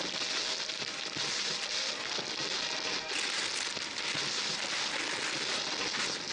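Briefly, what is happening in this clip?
Wrapping paper being torn and crumpled off gift boxes.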